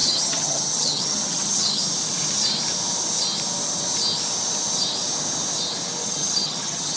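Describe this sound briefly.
Insect chorus.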